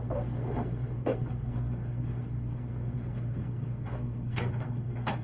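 Steady low hum in a small room, with a few light knocks and clicks as someone gets up from an office chair and moves about; the sharpest click comes near the end.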